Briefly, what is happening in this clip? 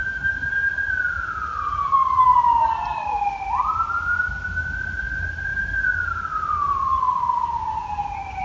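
Emergency-vehicle siren wailing.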